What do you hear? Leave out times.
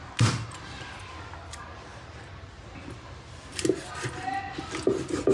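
Meat cleaver chopping through raw pork ribs onto a round wooden chopping block: sharp chops, some single and some in quick runs of two or three, with pauses between.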